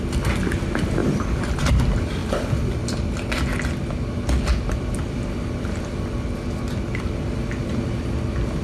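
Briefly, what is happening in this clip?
Kitchen knife cutting through raw puffer fish on a plastic cutting board: quiet wet slicing and squishing.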